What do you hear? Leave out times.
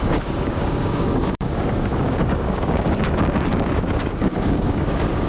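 Boat's outboard motor throttling up as the boat pulls away.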